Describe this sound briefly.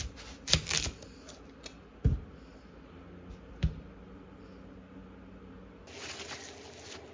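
Kitchen prep: a knife chopping rapidly on a cutting board, with a few heavier knocks.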